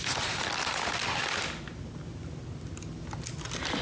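Sheet of parchment (baking) paper crinkling as gloved hands pick it up and handle it, a burst of crackly rustling for the first couple of seconds that then dies down to a few faint ticks.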